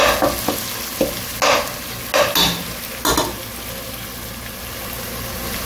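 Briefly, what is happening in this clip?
Metal spoon stirring and scraping a spiced masala frying in oil in a stainless steel pot, with a sizzle that slowly fades.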